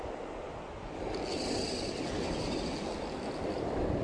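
Surf washing on the shore. From about a second in, the drag of a Shimano Twin Power 6000 spinning reel gives a high, finely ticking buzz as a hooked fish pulls line off.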